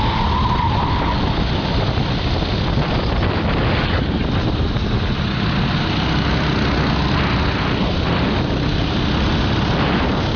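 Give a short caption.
Go-kart running at speed, its engine mostly buried under heavy wind buffeting on the microphone; a steady, unbroken rush of noise.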